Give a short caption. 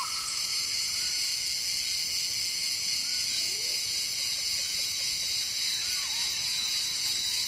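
Forest insect chorus: a dense, steady, high-pitched drone.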